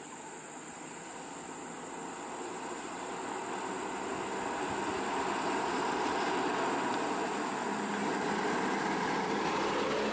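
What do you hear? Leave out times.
A bus engine and tyres grow steadily louder as the bus comes close.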